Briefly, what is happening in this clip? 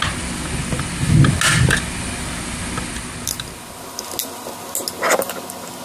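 Plastic clicks and small snaps as a plastic pry tool works along the seam of a 3D hologram fan's plastic blade casing, unclipping it. A handful of scattered clicks.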